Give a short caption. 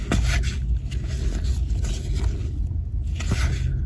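Cardboard baseball cards being slid one at a time off a stack in gloved hands.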